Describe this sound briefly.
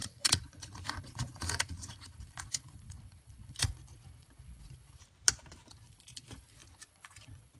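White-bellied caique working its beak on a wooden toy with cinnamon sticks: irregular clicks and crunches of beak on wood, in short flurries with pauses between.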